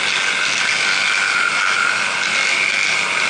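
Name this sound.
electric toothbrush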